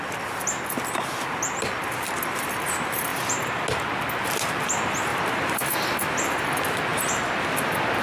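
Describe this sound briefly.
Heavy fireman's axe chopping into and splitting red oak firewood: about ten sharp chops and knocks spread through.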